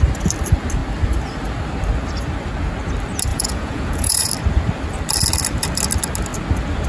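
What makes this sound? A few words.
coffee beans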